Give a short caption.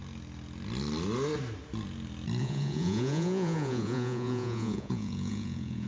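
Side-by-side UTV engine revving up and down over and over.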